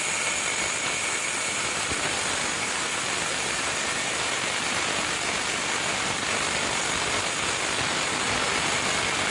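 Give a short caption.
Bench grinder running with a rough piece of nagasui agate held against its grinding wheel: a steady grinding noise as the stone is ground down.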